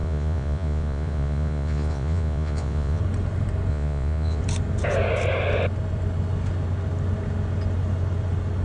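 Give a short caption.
Steady low machinery hum of the ship, unchanging throughout.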